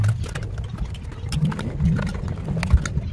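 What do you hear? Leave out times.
Irregular sharp clicks and knocks of a hard plastic cover being pried and worked off the battery management board of an electric-car battery pack, over a steady low rumble.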